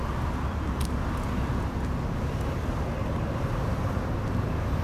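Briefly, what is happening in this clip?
Road traffic along a city street: a steady low rumble of engines and tyres.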